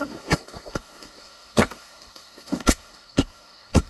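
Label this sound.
chopping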